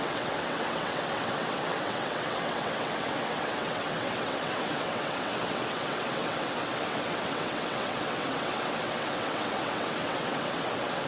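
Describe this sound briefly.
Heavy rain falling steadily on a corrugated roof, with rainwater gushing out of a plastic drain pipe.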